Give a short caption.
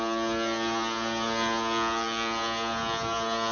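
A large passenger ship's horn sounds a long, steady, low blast.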